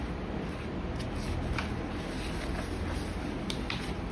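Large paper posters handled and slid over one another by hand, with a few short crisp paper ticks, over a steady low background hum.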